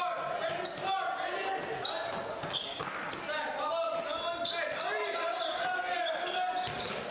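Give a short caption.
A basketball dribbling and bouncing on a hardwood gym floor, with continuous crowd voices and shouting echoing around a large gym.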